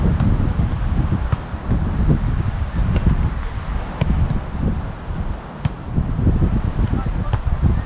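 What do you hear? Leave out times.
Wind buffeting the microphone in gusts, with occasional sharp slaps of a volleyball being struck by hand during rallies.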